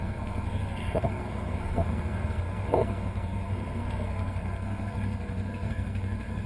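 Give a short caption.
Can-Am Outlander 1000 XT-P ATV's V-twin engine idling steadily, with a few short knocks now and then.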